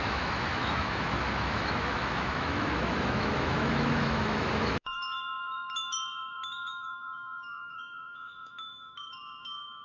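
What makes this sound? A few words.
wind chime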